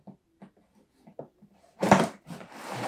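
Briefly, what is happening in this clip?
A large cardboard box handled on a wooden tabletop.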